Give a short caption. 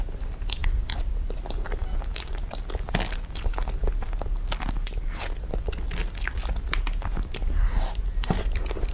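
Close-miked eating sounds of soft taro-paste crepe cake with cream: wet chewing, lip smacks and many short mouth clicks throughout, with a few louder smacks.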